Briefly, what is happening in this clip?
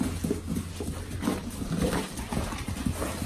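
Animals moving about, with scattered soft knocks and taps and short low sounds over a steady low hum.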